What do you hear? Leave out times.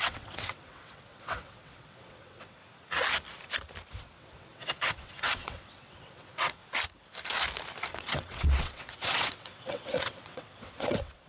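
A cleaver chopping and shaving the husk of a young coconut: sharp cuts in clusters.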